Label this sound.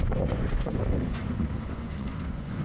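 wind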